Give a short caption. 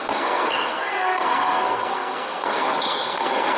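Tennis rally on an indoor hard court.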